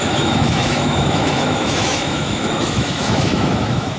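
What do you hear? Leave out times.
Steady low rumble of a passing vehicle, with a faint high squeal above it.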